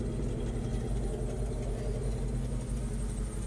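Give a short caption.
A car engine idling loudly and steadily.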